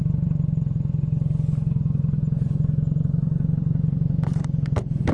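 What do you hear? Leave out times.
Eagle Talon's engine idling steadily.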